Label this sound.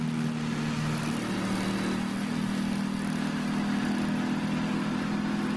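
car engine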